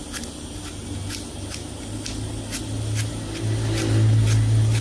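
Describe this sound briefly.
Kitchen knife paring the skin off a whole apple.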